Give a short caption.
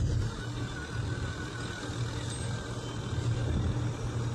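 Swaraj 855 tractor's diesel engine running steadily under load, driving a straw reaper that chops wheat straw and blows it into a trolley.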